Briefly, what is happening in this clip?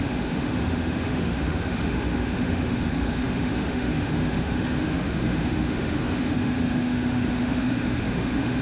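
Loud, steady din of large diesel machinery running in a ship's engine room.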